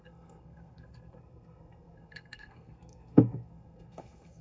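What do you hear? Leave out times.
Dishes set down on a wooden tabletop.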